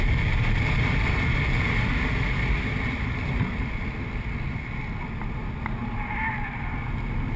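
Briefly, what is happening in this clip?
Audi RS4's engine and tyre and road noise heard from inside the cabin while lapping a race track.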